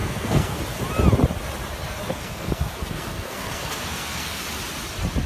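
Surf washing onto a rocky beach while gusty wind buffets the microphone with a low rumble. A short high call rises and falls about a second in, and the rush of a wave swells near the middle.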